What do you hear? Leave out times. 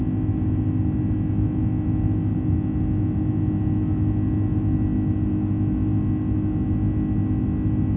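Boeing 767-300 cabin noise from a window seat while the jet climbs after takeoff: the engines and rushing air make a steady, loud rumble with a constant hum running through it.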